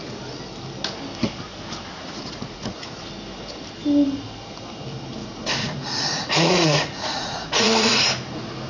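A child's breathy giggling in a few loud bursts between about five and a half and eight seconds in, after a stretch of faint clicks and taps from play at the table.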